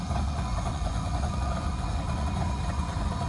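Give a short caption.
DeLorean DMC-12's V6 engine running steadily at idle, its first run after sitting unstarted for about three months.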